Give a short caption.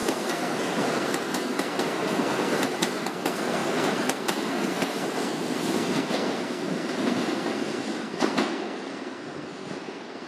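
R62A New York City subway train departing a station.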